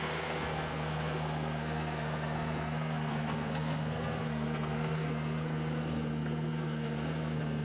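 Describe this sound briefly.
Bobcat T300 track loader's Kubota turbo diesel running at high revs.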